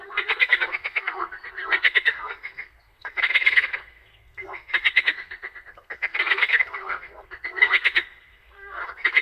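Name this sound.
frog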